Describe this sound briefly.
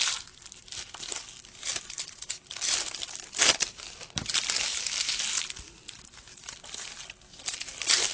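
Foil wrappers of 2017-18 Donruss Basketball card packs being torn open and crinkled by hand, in repeated irregular bursts of crackling with sharp snaps.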